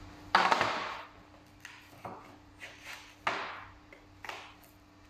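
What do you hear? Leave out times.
Homemade play dough being kneaded by hand on a plastic tray.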